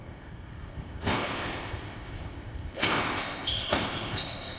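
Badminton rally: rackets strike the shuttlecock three times, sharp smacks that echo in the hall, the second and third about a second apart. High-pitched shoe squeaks on the court floor come between the later strikes.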